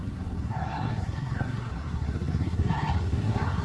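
Motorcycle and scooter engines running in a group ride, one of them close by with a loud, steady low throb. Voices call out briefly over the engines about a second in and again near the end.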